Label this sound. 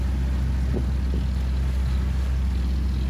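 boat engine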